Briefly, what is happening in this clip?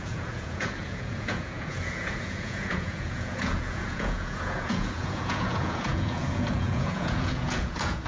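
Frameless glass balcony panels being moved along their track.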